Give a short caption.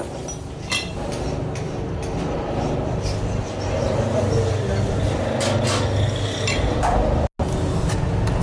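Scattered metal clinks and taps as a motorcycle crankshaft half and its bearing are handled against a steel press block.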